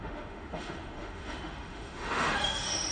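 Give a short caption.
Container flat wagons of a freight train rolling past, wheels clicking over rail joints.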